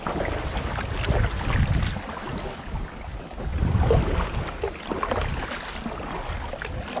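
Canoe paddle strokes, the blade dipping and splashing in calm water again and again, with wind buffeting the microphone in uneven gusts.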